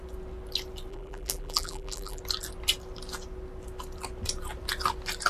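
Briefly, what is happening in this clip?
Close-miked chewing and biting of roasted bone-in chicken.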